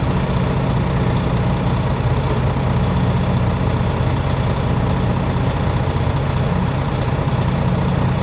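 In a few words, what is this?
fire engine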